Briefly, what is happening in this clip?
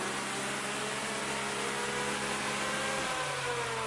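Can-Am Maverick X3's turbocharged three-cylinder engine and CVT drivetrain making a full-throttle pull on a chassis dyno.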